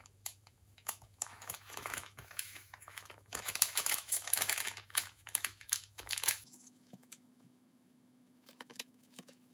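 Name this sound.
plastic packaging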